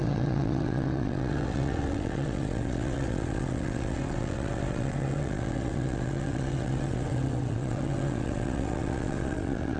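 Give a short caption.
ATV engine running steadily under way on a dirt trail, close to the microphone, its pitch stepping up and down a few times with throttle changes, over steady wind and trail noise.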